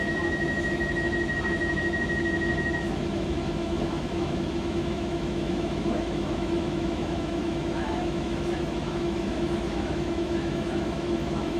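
Docklands Light Railway train running along the track, heard from inside the car: a steady rumble with a constant low hum. A thin high tone is held for about three seconds near the start.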